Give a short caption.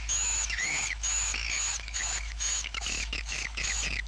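Swiftlet colony roosting call, a swiftlet-house lure sound: dense twittering chirps from many swiftlets mixed with rapid clicking.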